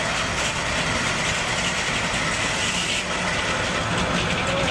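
Sawmill's power engine running steadily at idle, with mechanical clatter from the mill; about two-thirds of the way through, a fast, fine rattle comes in.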